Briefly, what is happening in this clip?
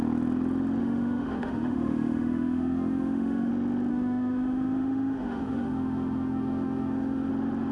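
A vehicle's engine running under way.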